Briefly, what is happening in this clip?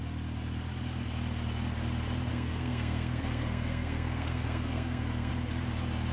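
2007 Suzuki Bandit 1250's inline-four engine idling steadily.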